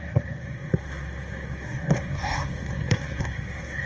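Four sharp thuds of a football being struck during goalkeeper drills, the loudest about three seconds in, over a steady low hum.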